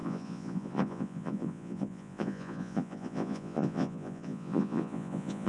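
Hands handling wiring and plastic connectors by a radio under a van's dashboard: irregular small clicks, taps and rustles, several a second.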